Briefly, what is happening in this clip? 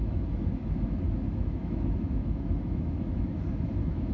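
Airbus A320 cabin noise during landing: a loud, steady rumble of engines and airflow.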